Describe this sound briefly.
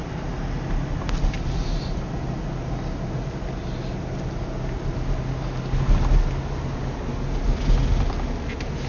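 Car driving on the road, heard from inside the cabin: a steady low rumble of engine and road noise with an even engine hum.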